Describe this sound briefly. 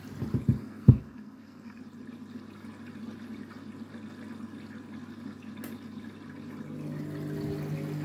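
Candy front-loading washing machine tumbling bedding during a rinse.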